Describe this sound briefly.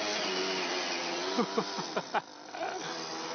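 A Toyan FS-S100 four-stroke single-cylinder overhead-cam model engine runs under throttle in an RC crawler.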